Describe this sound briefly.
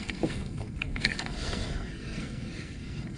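Steady low rumble of wind and water around a fishing kayak, with scattered light clicks and knocks as a spinning rod and reel are handled.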